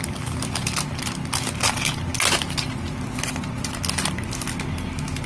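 A small black foil blind-bag pouch crinkling as it is worked open by hand. Rapid small crackles, with one sharp, louder crackle about two and a half seconds in.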